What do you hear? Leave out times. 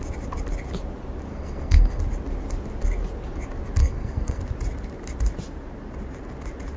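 Close-up desk handling sounds.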